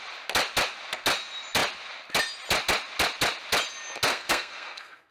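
Rapid 9mm pistol fire from a Glock 19: about fifteen shots, many in quick pairs, stopping about four and a half seconds in. Steel targets ring as they are hit.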